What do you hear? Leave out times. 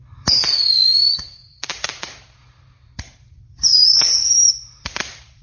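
Small fireworks going off.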